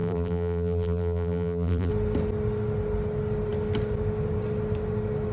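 Kitchen cooking sounds: a steady electrical hum with a few light clicks and knocks of a utensil against cookware, the sharpest about two seconds in.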